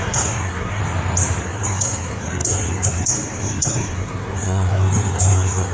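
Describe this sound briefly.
House sparrows chirping.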